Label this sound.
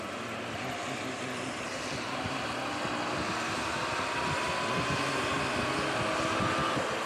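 electric motorbike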